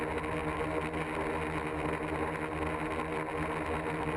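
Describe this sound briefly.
Multicopter's electric motors and propellers humming steadily in flight, close to the onboard camera.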